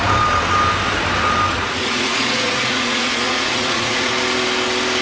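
Oliver tractor engine running at the end of its pull, with a high beep sounding in broken stretches over it. About one and a half seconds in, this gives way to a Farmall H tractor engine idling steadily.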